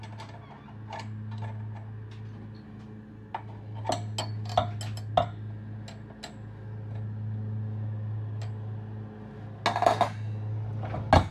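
Steel winding bars clinking against a garage door torsion spring's winding cone and shaft as they are handled and set in the cone. The sharp metallic clinks come in a cluster about three and a half to four and a half seconds in and again near the end, over a steady low hum.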